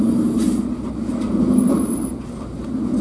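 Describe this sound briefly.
Diesel engine of a loaded Hino dump truck pulling up a dirt track.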